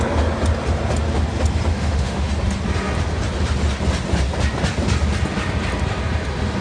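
Freight train's covered hopper cars rolling past: a steady low rumble of steel wheels on the rails, with frequent sharp clicks as the wheels pass over rail joints.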